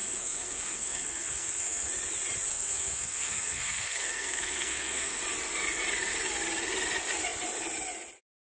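Traxxas TRX-4 RC crawler's electric motor and gears whining, rising and falling in pitch as it crawls over rock, under a steady high-pitched hiss. The sound cuts off suddenly near the end.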